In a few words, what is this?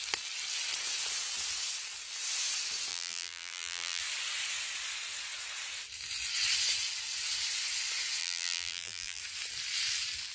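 steak sizzling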